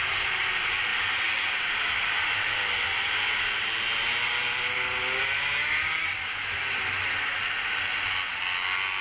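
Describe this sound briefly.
Mini moto's small engine revving up and easing off again and again as it laps.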